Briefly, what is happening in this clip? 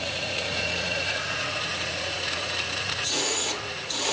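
Saw-sharpening grinder's electric motor running steadily with a hum and a high whine, while its grinding wheel sharpens the teeth of a large circular saw blade.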